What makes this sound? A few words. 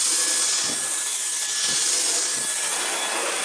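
vacuum cleaner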